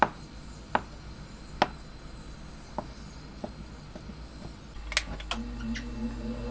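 Chef's knife chopping roasted chicken on a plastic cutting board, about five sharp blows roughly a second apart. About four and a half seconds in, a gas burner is lit: two sharp clicks and then a low steady hum.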